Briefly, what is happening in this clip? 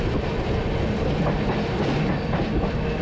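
Passenger train coaches passing close alongside on the next track, heard from the open door of a moving train: a loud, continuous noise of wheels on rails.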